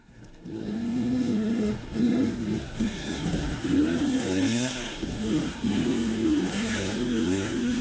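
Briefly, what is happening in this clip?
KTM enduro dirt bike engine running under way, its pitch rising and falling with the throttle.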